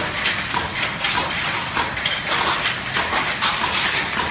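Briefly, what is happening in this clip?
Glass bottles clinking and knocking together in a dense irregular patter as a rotary turntable and conveyor feed them into a wrap-around bottle labeling machine, over the machine's steady running with a thin high whine.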